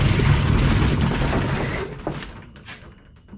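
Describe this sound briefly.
Corrugated steel roll-up door being raised.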